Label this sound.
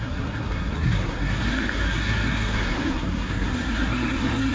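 truck engine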